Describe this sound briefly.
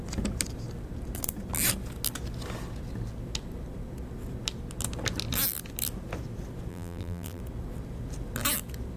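Nylon zip ties being threaded and pulled through their heads around linear bearings on acrylic plates: irregular plastic clicks and short ratcheting rattles, over a low steady hum.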